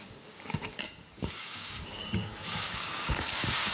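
A few sharp mechanical clicks in a quiet room, the loudest about a second in, with a brief high tone about two seconds in.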